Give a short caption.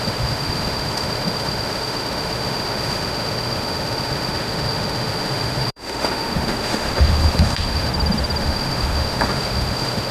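Digging tool striking soil and stone while a trail drain is dug by hand: a few sharp knocks.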